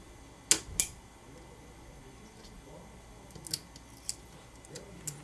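Flex cable connectors inside a OnePlus 7 smartphone popping off their board sockets as they are pried up with a pry tool: two sharp small clicks about a second in, then several more scattered through the second half.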